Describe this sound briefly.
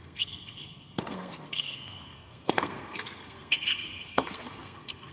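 Tennis rally on a hard court.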